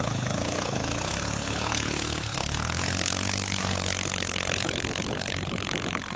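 ATV engine revving as the quad pulls away through slushy mud, its pitch climbing and wavering about one and a half to three and a half seconds in. The engine then fades as it moves off, leaving a rushing noise of wheels and slush.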